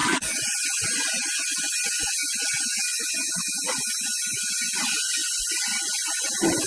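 Factory machine noise that cuts off abruptly under half a second in, giving way to a steady high hiss of shop-floor ambience with faint scattered knocks.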